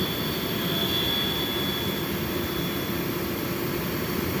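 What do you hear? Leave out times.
Furnace blower motor running, with steady air rush and motor hum, stepping down from its cooling speed to its lower fan speed while its weak run capacitor (1.9 µF where 5 µF is rated) is still in place.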